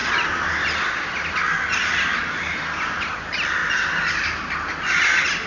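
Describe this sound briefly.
A large flock of crows calling overhead: a dense, continuous chorus of many overlapping caws, with single sharper calls standing out now and then.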